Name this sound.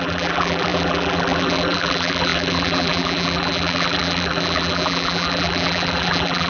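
surf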